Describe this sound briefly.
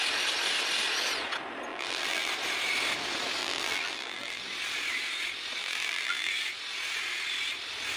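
Metal lathe running with a steel arbor shaft spinning in the chuck, making a harsh, continuous cutting and scraping noise as the shaft is turned.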